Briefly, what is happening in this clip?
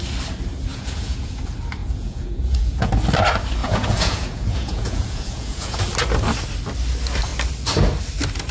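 Plastic dashboard trim on a Range Rover Sport being pried loose with a plastic trim tool: scattered light clicks and taps of plastic against plastic.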